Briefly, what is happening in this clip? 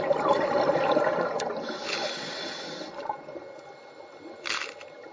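Scuba diver breathing through a regulator underwater.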